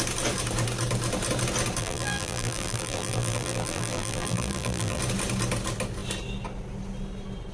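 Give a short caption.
Sewing machine running steadily, its needle clattering rapidly as it stitches a zip onto fabric.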